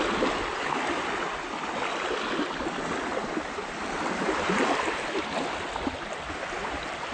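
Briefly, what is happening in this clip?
Lake water splashing and sloshing as a dog swims.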